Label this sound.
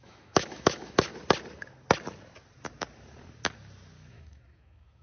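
firework cake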